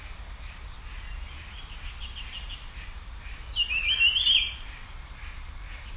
草楠濕地, 南投縣埔里鎮桃米里 - Bird calls
Bird sounds, Morning in the wetlands